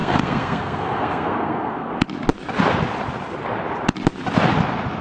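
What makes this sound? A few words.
firework battery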